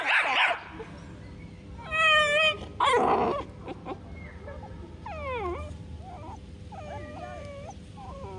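Bull terrier puppy barking three times in quick succession, then giving a high whining yelp and another bark, followed by several softer whines that rise and fall in pitch.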